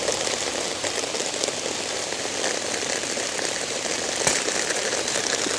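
Steady rain falling: a constant hiss with small scattered patters, and one sharp tap about four seconds in.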